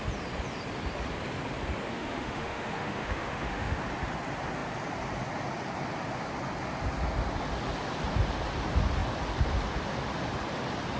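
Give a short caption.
Ketchum Run, a mountain creek, rushing over rock ledges and small cascades in a steady hiss of water.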